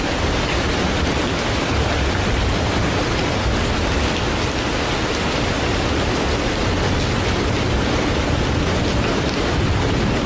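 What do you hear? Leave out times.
Steady rain falling.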